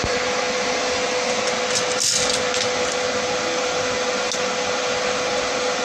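Small handling sounds from soldering a 12 V relay circuit on a workbench: a light click, a short scraping burst about two seconds in, and another faint tick, over a steady faint electrical hum.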